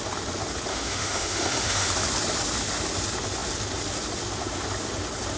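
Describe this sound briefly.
Used processing water pouring onto the moving screen belt of a waste water separation screen, a loud steady rush of water as the screen strains out the organic material.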